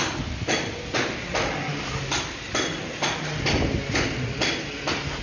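Steady, rhythmic tapping on an Italian marble wall slab, about two to three knocks a second, each with a short ring, as the slab is beaten into its bed of tile adhesive.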